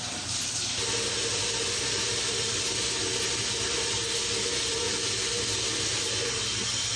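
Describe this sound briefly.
Shower spray running steadily onto a tiled shower stall.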